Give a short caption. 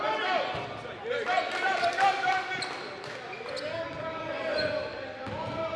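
A basketball bouncing on a hardwood gym court during play, with indistinct shouts and calls from players and coaches, echoing in a large hall.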